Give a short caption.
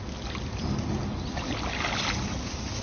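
Water splashing and trickling around a wooden rowboat as a float-lined fishing net is paid out over the side, with a few sharp knocks on the boat.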